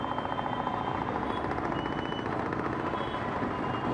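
A motor running steadily, with a rapid, even pulse.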